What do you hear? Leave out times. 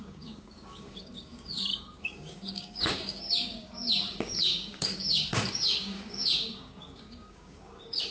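Baby chick peeping.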